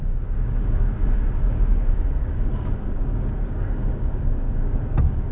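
Low steady rumble of a 3rd-gen Toyota Tacoma heard from inside the cab as it crawls along a dirt trail, with a single sharp knock about five seconds in.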